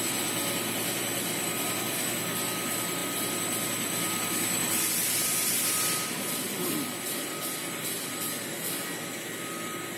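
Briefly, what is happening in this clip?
Honeycomb paperboard production line running.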